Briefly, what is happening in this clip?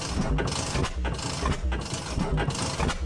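Circa-1926 Reid Type A two-cycle hot-tube-ignition gas engine running steadily.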